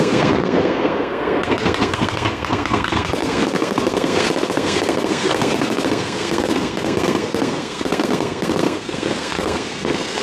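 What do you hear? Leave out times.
A 221-shot firework cake (M221 The Godfather) firing in rapid succession, a dense, continuous stream of shots and bursts.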